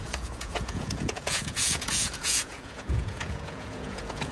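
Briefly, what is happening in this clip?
Soft detailing brush scrubbing through snow foam on car paintwork, badge lettering and grille slats, in quick back-and-forth strokes.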